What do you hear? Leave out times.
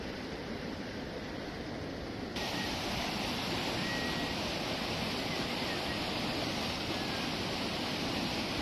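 Rushing water of a rocky mountain river's rapids, a loud steady noise that changes abruptly in level and tone several times.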